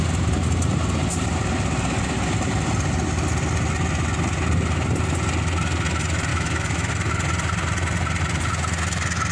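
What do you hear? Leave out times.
Engine of a KAI CC203 diesel-electric locomotive running under power as it pulls a passenger train away from the station.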